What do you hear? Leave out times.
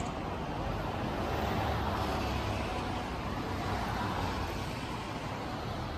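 Road traffic: a double-decker bus passing close by with cars on the road.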